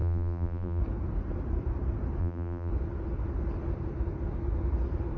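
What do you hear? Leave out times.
Steady low rumble of wind buffeting the microphone, with a constant mid-pitched hum underneath.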